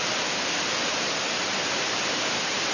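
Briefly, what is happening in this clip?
Steady rushing of a waterfall, Nunobiki Falls, with water pouring down in a dense, even roar.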